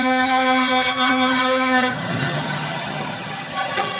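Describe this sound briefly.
Lorries driving past in a convoy with engines running, and air horns sounding.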